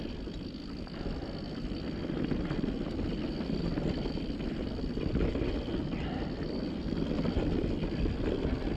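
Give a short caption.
Mountain bike being ridden down a dirt singletrack: a steady rumble of knobby tyres over dirt and roots, broken by many small knocks and rattles from the bike's chain and frame over rough ground.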